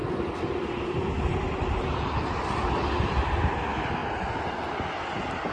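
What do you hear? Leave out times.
Steady road and wind noise of a car driving at speed, with a low rumble.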